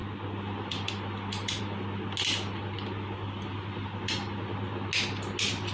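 Irregular sharp clicks and taps from a small die-cast toy car being handled and knocked on a hard stone floor, the loudest about two seconds in. A steady low hum runs underneath.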